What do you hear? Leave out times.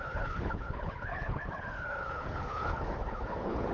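Heavy wind noise buffeting a helmet-mounted GoPro in an open skeleton housing while riding a road bike at speed.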